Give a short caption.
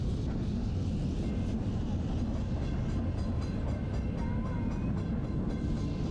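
Wellington 1906 'Big Ben' double-decker electric tram No. 47 running along its track: a steady, loud low rumble of the running gear on the rails.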